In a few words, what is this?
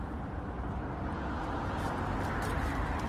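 lamb cart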